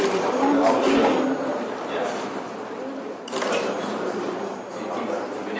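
Indistinct voices of several people talking in a room, with no clear words.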